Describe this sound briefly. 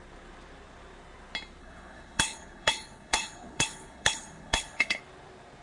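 Hand hammer striking red-hot square mild steel stock on an anvil, drawing out a taper.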